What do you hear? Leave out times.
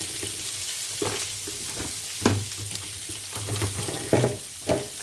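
Onions, blanched almonds and boiled eggs sizzling in a non-stick frying pan, stirred with a wooden spatula that knocks against the pan now and then.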